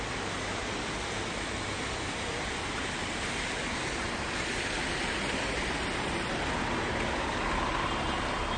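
Busy city street traffic: a steady, dense rumble and hiss of passing cars, buses and trucks, with no single vehicle standing out.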